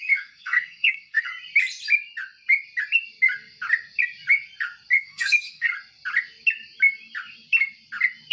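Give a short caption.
Yellow-vented bulbul chirping continuously.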